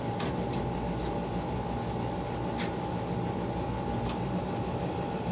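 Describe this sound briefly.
A steady mechanical hum with a constant tone in it, and a few faint metallic clicks as an Allen key turns the brass service valve on a split AC outdoor unit to open it.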